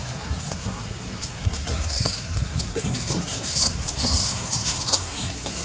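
Baby macaque giving a series of short, very high squeaks, coming thickest in the middle.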